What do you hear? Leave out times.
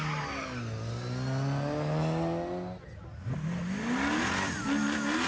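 Car engines accelerating hard away from a start line, several runs one after another, the first a classic Mini. Each engine revs up through its gears: the pitch climbs, drops at each shift and climbs again.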